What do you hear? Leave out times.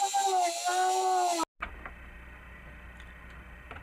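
Dremel rotary tool with a cutting wheel whining as it cuts into the plastic dashboard.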